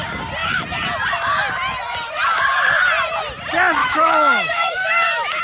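A group of girls shouting and cheering at once, many high-pitched voices overlapping, with one louder shouting voice standing out from about three and a half seconds in.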